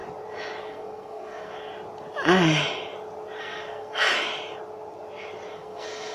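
A woman breathing audibly through an open mouth, roughly one breath a second, with a loud voiced gasp falling in pitch about two seconds in and another loud breath a couple of seconds later. A faint steady hum lies underneath.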